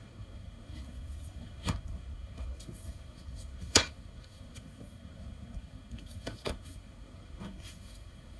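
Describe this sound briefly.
Cardboard jigsaw puzzle pieces being handled and set on a table: faint, scattered clicks and taps at irregular intervals, with near silence and a low room hum between them.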